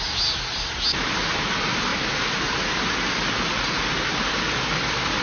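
Mountain stream water flowing: a steady rushing hiss that starts suddenly about a second in and then holds even.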